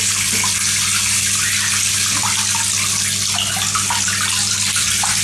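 Handheld shower sprayer running steadily, its spray hissing and splashing into a bathtub full of water.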